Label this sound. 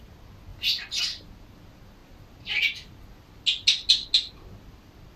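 budgerigar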